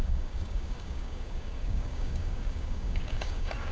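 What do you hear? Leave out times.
Honeybees buzzing around the exposed comb of a feral colony, over a low rumble of wind on the microphone.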